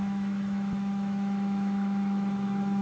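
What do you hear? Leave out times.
Hydraulic press running under load, its pump motor giving a steady pitched hum.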